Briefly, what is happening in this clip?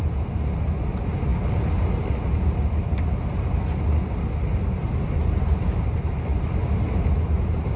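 Steady low rumble of a truck's engine and tyres heard from inside the cab while driving at a constant speed.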